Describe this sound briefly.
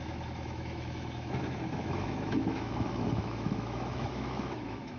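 JCB backhoe loader's diesel engine running and revving up and down as the machine works.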